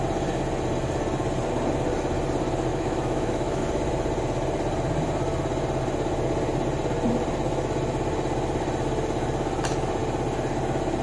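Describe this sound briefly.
Steady mechanical hum of a running motor, unchanging in pitch and level.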